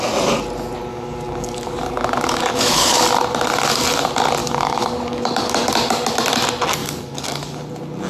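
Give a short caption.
Close-up eating sounds: cookie cake being picked at by hand and chewed.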